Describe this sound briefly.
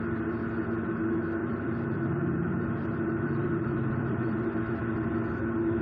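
A steady droning hum of several held tones, unchanging throughout.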